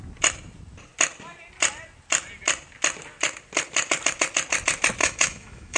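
Shocker RSX paintball marker firing close to the microphone: spaced single shots at first, then quick strings of about six shots a second, with a short pause near the end.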